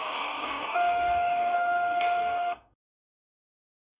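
A horn sounding one steady note over a rushing noise, starting about a second in and cutting off abruptly together with the noise near three seconds, with a sharp click shortly before the end.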